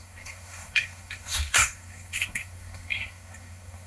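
A few light clicks and taps from small plastic nicotine shot bottles being picked up and handled on a table mat, the loudest a single sharp click a little under two seconds in.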